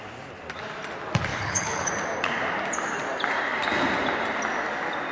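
Table tennis balls ticking sharply and irregularly on tables and bats, a handful of separate clicks, over a steady hubbub of voices in the hall.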